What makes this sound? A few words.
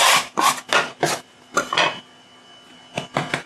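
dough kneading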